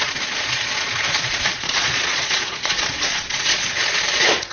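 Plastic packaging bag crinkling as it is handled and opened, with one louder rustle about four seconds in.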